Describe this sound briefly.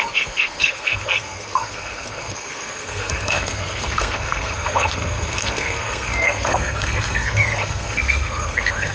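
Forest ambience.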